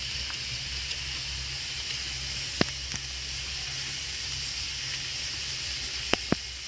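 Steady hiss with a low hum, the background noise of the recording, broken by a few sharp clicks of handling. The sound cuts off suddenly near the end.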